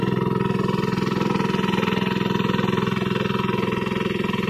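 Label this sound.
hand tractor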